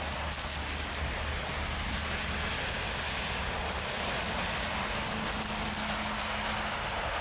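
Road traffic with wind on the microphone: a vehicle passing, its steady engine hum heard from about one and a half seconds in until near the end, over a low wind rumble.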